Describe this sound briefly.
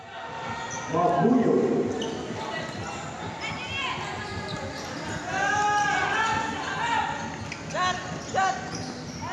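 High-pitched shouts and cries from a girls' futsal game in a large hall.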